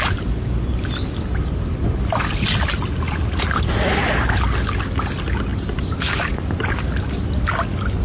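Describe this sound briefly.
Shallow muddy water splashing and sloshing irregularly as a person wades through it and works a bamboo plunge basket, with a few louder splashes.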